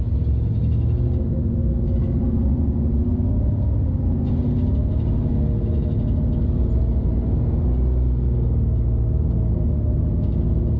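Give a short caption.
Engine of a four-wheel-drive vehicle running at low revs as it crawls up slickrock, its note rising and falling a little with the throttle.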